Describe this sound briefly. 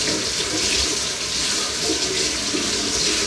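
Kitchen tap running into a sink.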